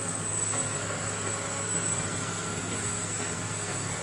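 Small motorboat under way at speed: a steady engine drone mixed with the rush of wind and water.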